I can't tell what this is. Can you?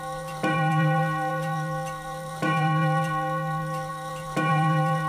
Church style bell, recorded from an antique grandfather clock
chime, clock, bell